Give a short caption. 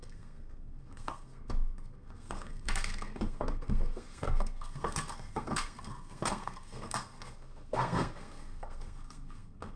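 Hands opening a hockey card box and handling the small cardboard boxes inside on a glass counter: irregular taps, knocks, scrapes and rustles of cardboard.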